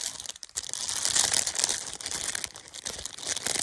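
Clear plastic wrapping crinkling and crackling continuously as it is squeezed and pulled open by hand.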